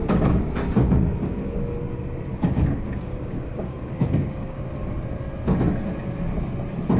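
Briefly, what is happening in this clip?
Meitetsu 1000 series 'Panorama Super' electric train running, heard from inside the car: the traction motor whine rises steadily in pitch as the train gathers speed, over a low rumble and irregular clacks of the wheels over rail joints.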